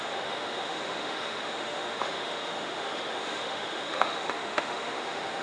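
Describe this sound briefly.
Insects chirping in a steady, high, pulsing trill over a constant background hum.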